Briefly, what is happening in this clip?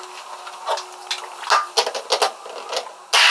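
Scattered clinks and knocks of a glass jug and a stick hand blender against a steel pot.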